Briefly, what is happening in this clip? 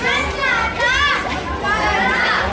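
A crowd of children shouting and chattering at once, many high voices overlapping with rising and falling calls.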